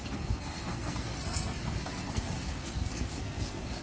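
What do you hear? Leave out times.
Kobelco SK200 hydraulic excavator's diesel engine running under load as it swings and moves earth, with a few sharp clanks. Strong wind buffets the microphone, giving a ragged rumble.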